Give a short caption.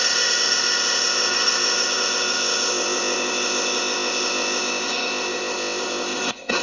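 AC TIG welding arc on aluminum from a Miller Dynasty welder, a loud, steady electric buzz as mounts are tacked and welded.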